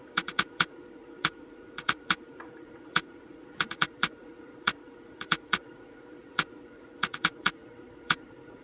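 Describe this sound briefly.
Monitor front-panel menu buttons clicking, pressed again and again in quick pairs with short pauses, each press stepping the on-screen colour settings. A steady hum runs underneath.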